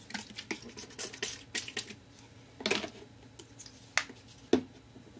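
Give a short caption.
Intermittent rubbing and scraping of hands working with paper and craft materials on a tabletop.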